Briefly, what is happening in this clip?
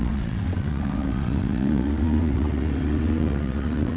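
ATV engines running while riding a dirt trail, loud and continuous, the engine pitch rising and falling several times as the throttle opens and closes.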